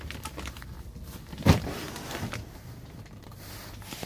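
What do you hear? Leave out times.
A truck sleeper's plastic workstation lid and drawer being opened and shut by hand: a few knocks and latch clicks.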